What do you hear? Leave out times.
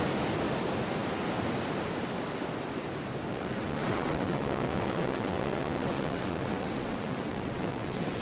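Ocean surf.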